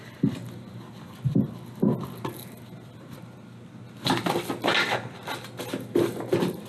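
Oracle cards being handled and shuffled by hand: a few light taps and flicks, then a longer spell of papery rustling and card flicks in the second half.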